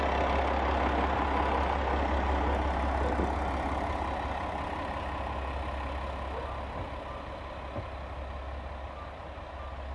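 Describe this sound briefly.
Diesel railcar passing slowly at close range with engine and wheels running.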